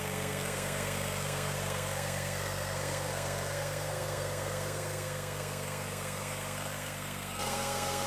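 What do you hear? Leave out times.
Steiner 420 lawn tractor's engine running as it drives closer, growing louder.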